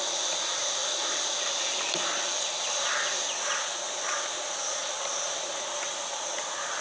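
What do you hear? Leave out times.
A steady chorus of forest insects, several unbroken high buzzing layers at once.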